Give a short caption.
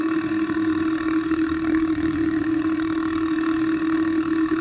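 Bench drill press running a sanding drum, a steady, loud hum that holds one pitch.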